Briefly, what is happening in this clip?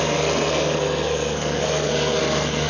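WDP-4D diesel-electric locomotive's EMD 16-cylinder two-stroke engine running steadily, a constant drone of several pitched tones with no change in pitch or loudness.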